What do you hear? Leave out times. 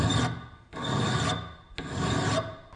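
A hand file rasping back and forth over a metal slicer crank handle clamped in a bench vise.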